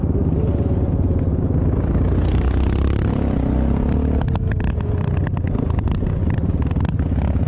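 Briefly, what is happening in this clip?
Yamaha Raptor 660 ATV's single-cylinder four-stroke engine running while being ridden, its pitch rising and falling with the throttle.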